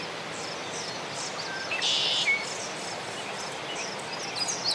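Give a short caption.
Meadow ambience: insects trilling steadily in a fine, high, even pulse.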